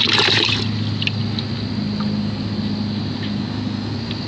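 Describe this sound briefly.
A plastic container being dipped into a bucket of water and lifted out full.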